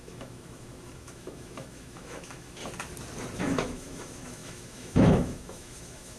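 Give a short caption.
Two dull knocks in a quiet room.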